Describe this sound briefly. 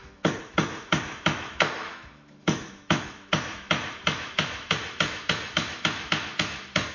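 Hammer driving 1-inch panel board nails into a wooden countertop.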